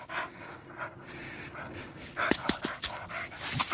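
A dog panting close to the microphone, in quick repeated breaths. Sharp clicks and rustles come in over it from a little past halfway.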